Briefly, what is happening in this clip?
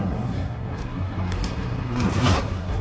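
Metal clinks, taps and clanks of tanker hose fittings being handled and uncoupled, over a steady low machine hum.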